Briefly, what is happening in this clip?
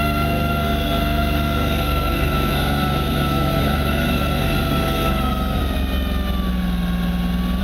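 Massey Ferguson 1020 compact tractor's three-cylinder diesel engine running steadily at working speed while driving a front-mounted snowblower, heard from inside the cab.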